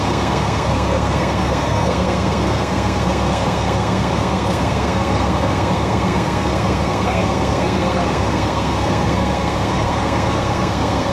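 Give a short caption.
Fire apparatus diesel engine idling steadily, a constant low rumble.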